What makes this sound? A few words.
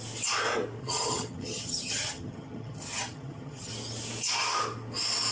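breathing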